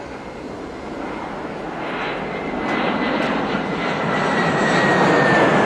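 Jet airliner taking off: engine noise swelling steadily louder, with a thin high whine that slowly sinks in pitch.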